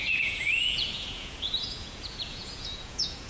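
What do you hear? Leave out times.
Birdsong.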